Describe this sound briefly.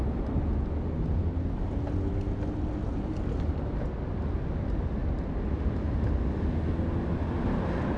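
Steady road noise and low rumble from travelling along a city street in traffic, with no sudden events.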